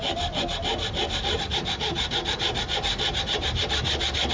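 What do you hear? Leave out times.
Hand file rasping back and forth across a wooden block in quick, even strokes.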